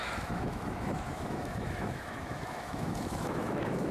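A van's engine and tyres on asphalt, approaching and growing louder toward the end, mixed with wind rushing over the microphone of a moving bicycle.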